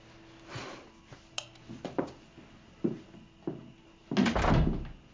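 A bedside lamp switch clicks off about a second in, among soft rustles of bedding, and near the end there is one louder, longer rustle with a low thump.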